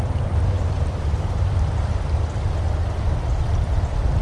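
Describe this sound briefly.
Steady rushing noise with a low rumble, typical of wind on the microphone, over the soft, even whir of a baitcasting reel being cranked to retrieve a lure.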